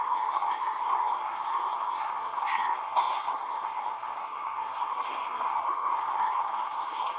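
Steady industrial machinery noise in a meat-processing hall, with a thin, muffled tone, and a couple of faint knocks about two and a half seconds in.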